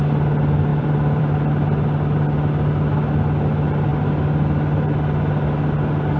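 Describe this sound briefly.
Inside the cabin of a 1999 Toyota Camry at highway speed, a steady engine drone.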